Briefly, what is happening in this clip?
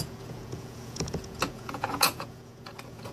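Handling noise as hands work an RCA audio cable through a turntable's metal connector plate and set the plate in place: scattered small clicks and light metallic taps.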